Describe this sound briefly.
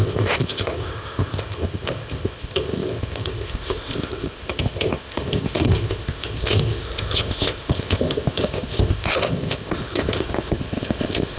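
Fingers handling and working the lever handle of an old gas cock close to the microphone: scattered small clicks and rubbing.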